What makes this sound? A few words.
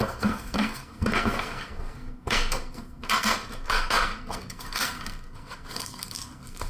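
card pack wrapper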